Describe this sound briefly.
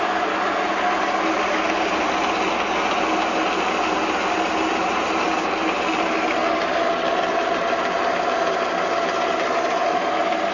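Dean Smith & Grace 13 x 30 lathe running with its spindle under power: a steady mechanical whine from the headstock gearing and motor, with several held tones.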